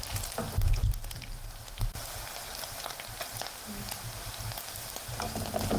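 Minced beef sizzling with fine crackles as it fries in its own rendered fat in a metal pot, while a wooden spatula stirs it. A few dull knocks about a second in.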